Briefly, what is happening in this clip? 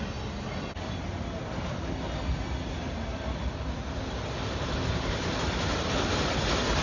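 Freight train of autorack cars rolling past close by: a steady rumble and clatter of steel wheels on rail.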